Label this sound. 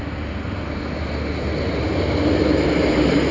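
engine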